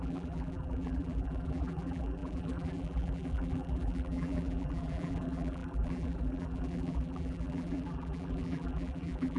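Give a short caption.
Hitachi escalator running with a rider aboard: a steady low rumble and hum from the moving steps and drive, with a couple of faint clicks.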